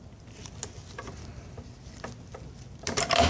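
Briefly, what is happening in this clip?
Gloved hands working on an outboard's ignition wiring and parts: scattered small clicks and rattles.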